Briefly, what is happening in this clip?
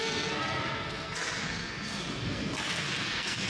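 Ball hockey play.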